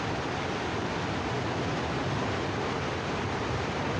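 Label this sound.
river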